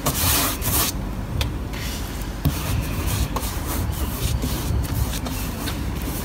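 A paintbrush swishing thick paint across a wooden furniture panel: faint, repeated brushing strokes.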